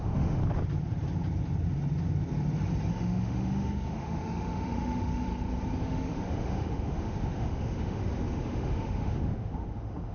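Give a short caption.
Dirt-track stock car's engine running hard, heard from inside the cockpit during a race. The engine note rises and falls, dipping briefly a few times.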